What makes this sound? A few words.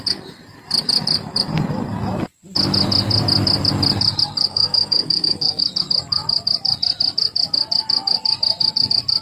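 cricket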